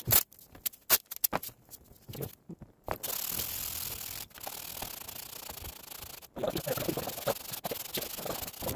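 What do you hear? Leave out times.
Wet aluminium cylinder head of a Kawasaki FH721D being handled and wiped down with a paper shop towel.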